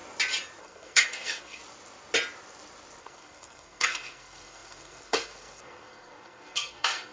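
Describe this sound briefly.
Metal ladle and spatula scraping and clanking against a hand-hammered wok as stir-fried vegetables are tossed, over steady sizzling.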